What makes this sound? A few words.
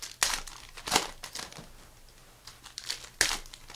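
card pack wrapper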